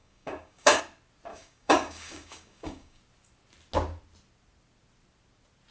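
A Wing Chun wooden dummy struck by forearms and hands: a quick series of sharp wooden knocks and slaps, about seven in all. The last, heavier knock with a low thud about three and a half seconds in comes as a bare foot stamps the dummy's leg.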